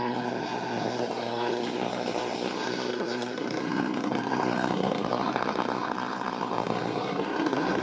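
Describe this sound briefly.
An RC model airplane's engine running steadily with a buzzing two-stroke tone, its pitch drifting slowly.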